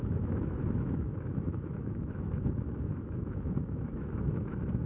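Wind buffeting the microphone in a steady, fluctuating low rumble, with the engines of a taxiing Boeing 767-200F freighter running underneath.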